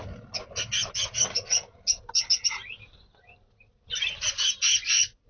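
Budgerigar squawking in two runs of quick, high calls, the second run shorter, while it is being caught in the hand.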